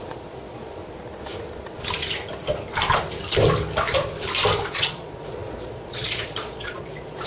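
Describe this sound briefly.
A ferret splashing about in shallow water in a bathtub.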